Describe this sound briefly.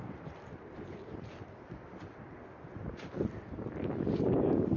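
Wind rushing over a phone's microphone.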